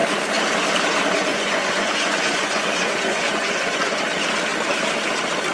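Motorboat engines idling steadily.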